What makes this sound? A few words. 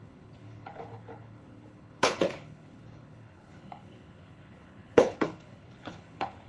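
plastic bottle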